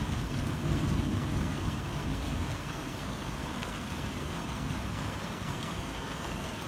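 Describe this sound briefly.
Heavy rain falling steadily, with low thunder rumbling underneath.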